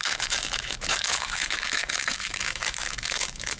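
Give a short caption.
Foil wrapper of a baseball card pack being torn open and crinkled by hand.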